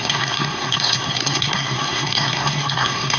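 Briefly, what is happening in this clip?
Fire crackling: irregular sharp pops and snaps scattered over a steady hiss and a low, even hum.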